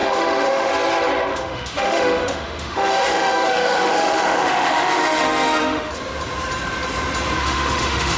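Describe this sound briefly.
Mechanical railroad crossing bells ringing in a fast, even beat.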